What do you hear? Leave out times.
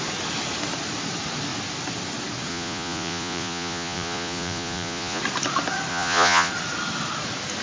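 Steady trickle of shallow water.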